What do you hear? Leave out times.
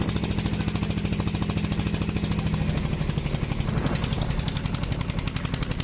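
Boat engine running steadily with a rapid, even knocking.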